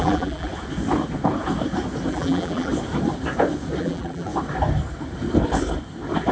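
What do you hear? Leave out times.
Passenger train coach running along the track, heard from its rear vestibule: a continuous low rumble of wheels on rail with frequent, irregular clacks and knocks.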